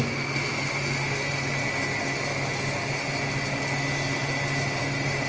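A click, then the stiffness tester's gear motor runs steadily with a low hum and a thin high whine.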